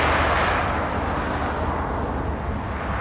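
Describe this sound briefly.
Road traffic: cars passing one after another, each swelling and fading, over a steady low engine hum.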